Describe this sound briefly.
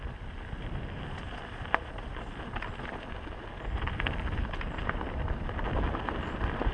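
Mountain bike riding fast down a dirt singletrack: a steady rumble of tyres and wind on the camera's microphone, with the bike rattling and sharp knocks as it hits rocks and roots.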